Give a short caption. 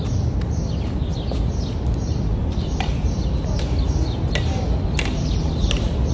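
Outdoor ambience.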